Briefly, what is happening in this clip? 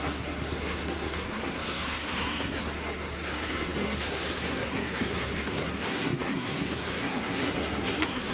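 Freight train's cars rolling slowly along the track, wheels clacking over the rail joints.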